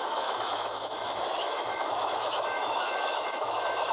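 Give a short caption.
Intermodal freight train of highway trailers on flatcars rolling past at close range: a steady rumble and clatter of steel wheels on the rails.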